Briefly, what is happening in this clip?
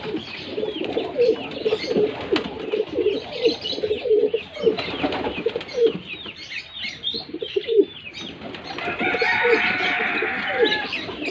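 A flock of domestic pigeons cooing, many low coos overlapping without a break.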